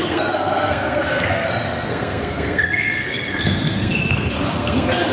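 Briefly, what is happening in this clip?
Youth futsal game in a sports hall: voices calling out over each other, with the ball being kicked and bouncing on the wooden floor, the sounds echoing in the hall.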